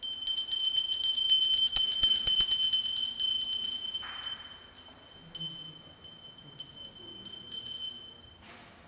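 A small hand bell rung rapidly for about four seconds, then in a few slower shakes, its high ringing tone carrying on between strokes. This is the bell rung during a Hindu aarti.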